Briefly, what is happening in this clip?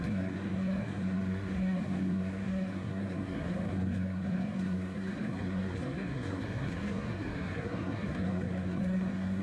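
Kubota rice combine harvester's diesel engine running steadily at working speed while it cuts through the rice, a low even drone.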